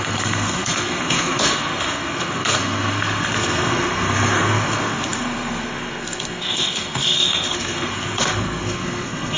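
Computer keyboard being typed on in short irregular runs of keystrokes, a few clacks louder than the rest, over a steady low hum.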